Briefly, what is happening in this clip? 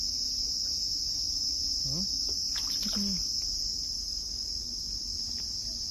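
Steady high-pitched insect chorus, unbroken throughout, with a few faint bird calls.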